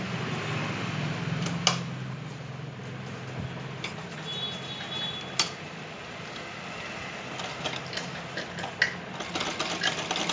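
Cloth being handled and positioned on a sewing machine's needle plate: soft rustling with a few sharp clicks, about three over the stretch, over a steady low hum.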